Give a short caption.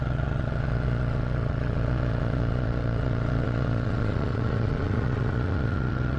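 Motorcycle engine running steadily under way, heard from the rider's seat.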